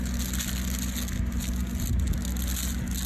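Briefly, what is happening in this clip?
Irregular crackling and crinkling as five-week-old puppies tug at and chew a green toy on grass strewn with dry leaves, over a steady low rumble.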